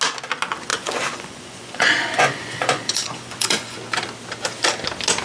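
A handful of sharp plastic-and-metal clicks with some scraping, from a laptop-style RAM module being worked into a tight memory slot in a 2011 21.5-inch iMac.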